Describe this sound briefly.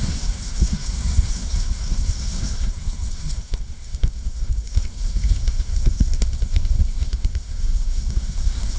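Racing kart's engine running at speed, heard onboard, with heavy wind rush on the microphone.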